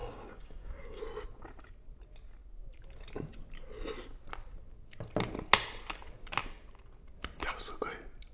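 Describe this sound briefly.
Close-miked chewing and smacking of a person eating noodles, a dense run of short, wet mouth clicks.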